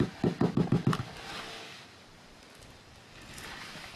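Clear acrylic stamping block knocking lightly against the paper and work surface. About seven quick taps come in the first second, then only faint room hiss.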